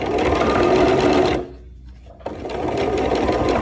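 Home electric sewing machine stitching in fast steady runs while top stitching a seam, stopping about one and a half seconds in and starting again about a second later.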